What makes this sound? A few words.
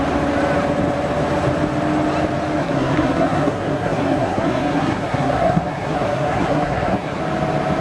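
amphibious vehicle engine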